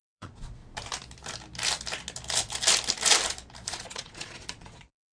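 Foil wrapper of a football trading-card pack crinkling and crackling as it is torn open and handled. It starts about half a second in, is loudest in the middle, and cuts off suddenly near the end.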